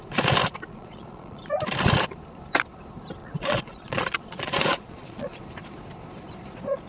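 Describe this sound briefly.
Fabric and cord rustling and brushing against a sewing machine's metal plate as a quilted fabric latkan is handled, in about seven short bursts, with faint short animal calls in the background between them.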